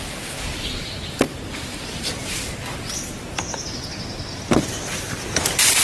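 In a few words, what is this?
wooden sticks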